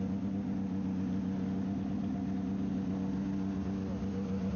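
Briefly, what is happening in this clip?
Porsche 997 GT3 rally car's flat-six engine idling steadily, with a brief louder moment late on.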